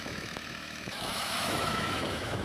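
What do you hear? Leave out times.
Go-kart's small gasoline engine running under throttle as the kart spins on loose gravel, with gravel spraying and tyres scrubbing.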